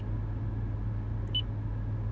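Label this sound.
touchscreen beep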